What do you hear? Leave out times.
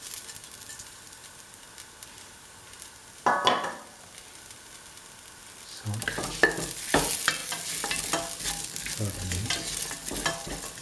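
Shallots, garlic and fennel seeds sizzling in hot oil in a stainless steel pan while they are stirred, with frequent small scraping clicks of the utensil on the metal.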